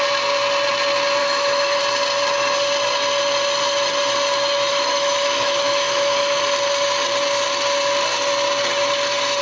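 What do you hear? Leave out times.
Vertical bandsaw running, its blade cutting through a sheet of steel. The sound is steady and loud, with a constant pitched whine over the cutting noise.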